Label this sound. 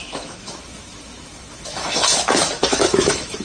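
cat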